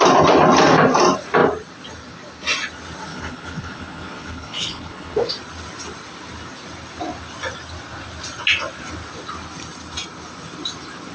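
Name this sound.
handling noise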